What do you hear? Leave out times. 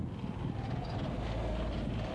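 Vehicle engine and road noise while driving into a tunnel, steady and loud.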